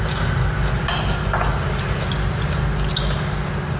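Eating sounds: chewing and mouth noises with a few soft clicks of a spoon and dishes, over a steady low hum.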